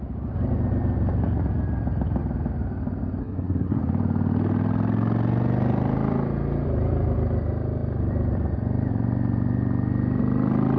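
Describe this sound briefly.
Yamaha XVS650 V-Star's air-cooled V-twin engine and exhaust under way, the pitch climbing as it accelerates and dropping back at each gear change, several times over.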